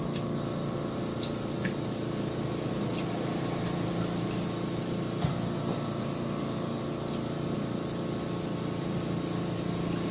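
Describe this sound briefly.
Steady machine hum made of several steady tones, with a few faint clicks of a metal fork against a ceramic bowl.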